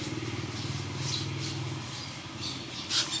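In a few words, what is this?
motor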